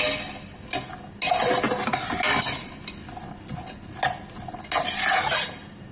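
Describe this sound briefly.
A spatula stirring and scraping chopped vegetables around a pressure cooker pan as they sauté in ghee, with a faint sizzle under it. Several sharp knocks of the spatula against the metal pot come at irregular moments.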